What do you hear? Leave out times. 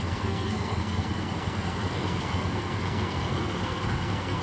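Combine harvester running steadily while cutting and threshing wheat: a loud, even engine drone with dense machinery noise over it.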